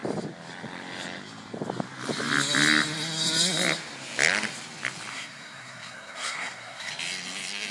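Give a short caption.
Motocross dirt bikes racing around a dirt track, their engines revving up and down in pitch as the riders go through the gears and pass.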